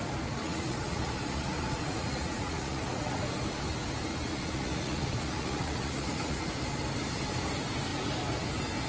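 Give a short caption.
Anderson PTP-3013 CNC point-to-point boring machine running in a woodworking factory: a steady mechanical noise.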